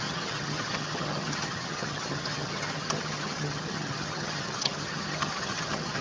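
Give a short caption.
Steady hiss of outdoor background noise, with a few faint scattered clicks and ticks.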